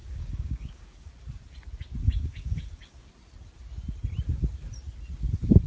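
Outdoor ambience: a quick run of faint, short bird chirps about one and a half seconds in, over irregular low rumbling on the microphone that grows louder near the end.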